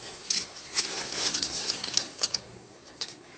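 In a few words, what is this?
plastic packaging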